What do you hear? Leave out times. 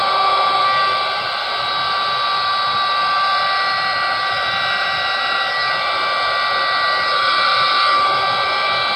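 Small handheld craft heat gun running steadily.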